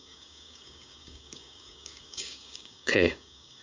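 Short hiss of air escaping at a bicycle shock pump's screw-on head as it is turned off the fork's air valve, about two and a half seconds in: the pump losing its 80 psi.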